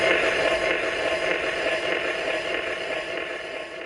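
Surface hiss of a spinning gramophone record after the tune has stopped, fading out gradually.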